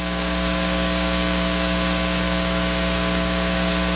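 Steady electrical mains hum with a layer of hiss from the microphone and sound system, unchanging apart from a slight rise in level in the first second.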